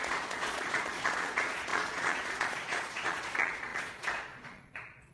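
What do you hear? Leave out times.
A small audience applauding: many hands clapping together.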